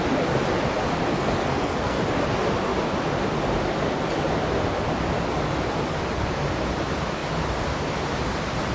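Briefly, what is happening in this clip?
Steady rush of a rocky stream running through the ravine.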